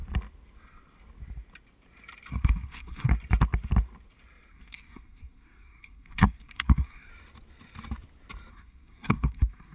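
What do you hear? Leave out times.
Ice tool picks and crampons striking and biting into waterfall ice in sharp, irregular blows that come in groups of several, with low rumbling on the microphone between them.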